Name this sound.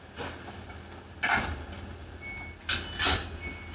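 kitchen utensils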